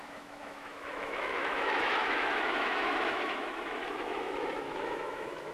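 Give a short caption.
A formation of early single-engine jet fighters passing overhead.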